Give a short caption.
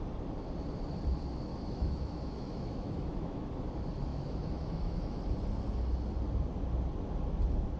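Cabin noise of a Hong Kong Light Rail Phase 5 light rail vehicle running into its terminus platform: a steady low rumble of wheels on rail.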